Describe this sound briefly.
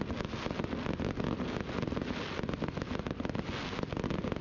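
Aerial fireworks display.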